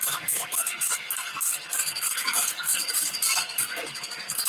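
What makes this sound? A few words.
ratchet wrench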